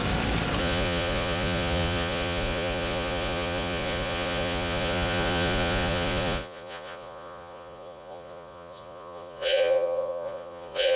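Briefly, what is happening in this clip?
Engine sound.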